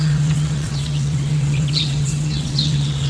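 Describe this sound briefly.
Small birds chirping and calling over outdoor ambience.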